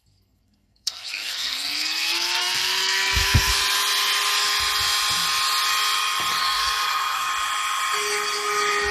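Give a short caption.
A handheld rotary tool spins up with a rising whine and runs steadily, its pitch sagging slightly as it cuts a hole in an ABS plastic project box.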